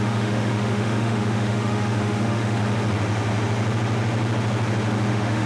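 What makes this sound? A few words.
aircraft engine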